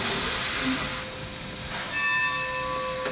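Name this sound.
steam locomotive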